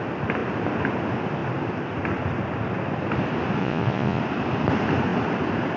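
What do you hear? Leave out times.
A rocky river rushing steadily over stones and small cascades, with a few sharp knocks scattered through.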